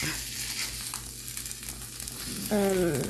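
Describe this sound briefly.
Fried eggs sizzling in a nonstick frying pan, with a plastic spatula scraping and clicking against the pan as it is worked under the eggs to flip them.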